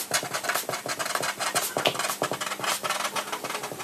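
Felt-tip marker writing on paper: a quick, irregular run of short pen strokes as a line of words is written out.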